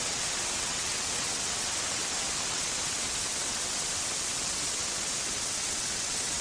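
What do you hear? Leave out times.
Steady, loud hiss of water spraying in a truck-wash gantry.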